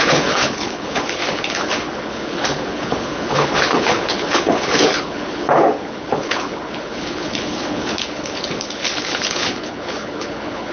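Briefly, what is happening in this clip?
Plastic packaging rustling and crackling, with cardboard being handled, as a replacement laptop LCD panel in a blue plastic bag is taken out of its box. Irregular knocks and crackles come throughout.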